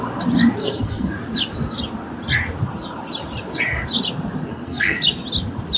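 Small birds chirping in quick, short, irregular calls, over faint low handling noise from a tyre being worked onto a spoked rim by hand.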